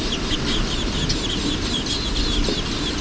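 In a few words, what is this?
robin chicks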